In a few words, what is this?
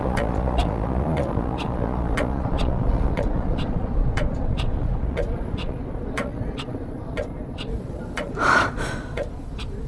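clock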